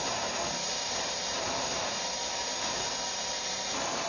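Power drill spinning a wire wheel brush against a car's sheet-steel body panel, scouring primer and paint from around a trim hole down to bare metal. A steady motor whine over a harsh scratching hiss.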